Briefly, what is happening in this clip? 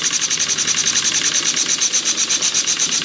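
Small two-cylinder model steam engine running on one cylinder: a fast, even pulsing hiss of exhaust beats. It is running on very little pressure.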